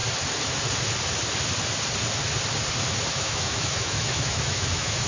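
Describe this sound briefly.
Steady outdoor background noise: an even hiss with a low, unsteady rumble beneath it and a constant high hiss above, with no distinct events.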